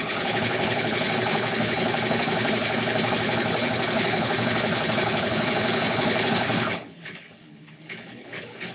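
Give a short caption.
Brother Innovis XV sewing machine stitching a zigzag, its motor hum with the needle's rapid chatter.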